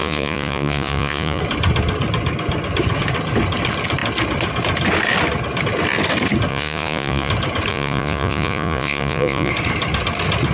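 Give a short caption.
Spinning reel being cranked to wind in the line after a lost fish, a steady mechanical whirring over a low engine hum.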